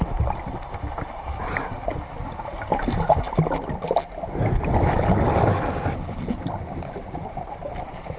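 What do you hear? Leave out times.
Muffled underwater water noise: low rumbling and gurgling of water moving over the camera, with scattered clicks and crackles.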